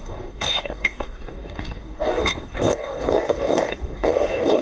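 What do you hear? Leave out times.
A person eating spicy instant noodles close to the microphone: slurping and chewing, with many sharp clicks of chopsticks against the bowl.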